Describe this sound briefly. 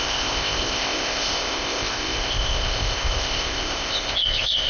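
Outdoor ambience: a steady hiss over a low rumble.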